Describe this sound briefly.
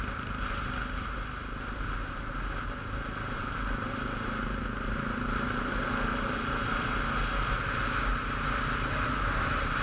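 A vehicle's engine running steadily under a constant loud rushing noise.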